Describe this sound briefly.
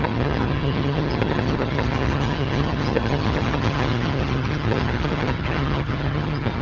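Loaded crude-oil tank cars of a long freight train rolling past at close range: the steady noise of steel wheels running on the rails.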